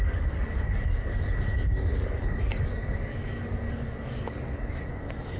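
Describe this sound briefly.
Low steady rumble of a train.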